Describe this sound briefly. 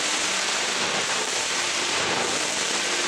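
Fireworks on a ceremonial cart going off in a dense, continuous crackling hiss, steady throughout with no separate bangs standing out.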